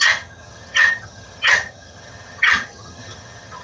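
A wooden match struck against the side of its matchbox four times in about two and a half seconds, each strike a short scratch.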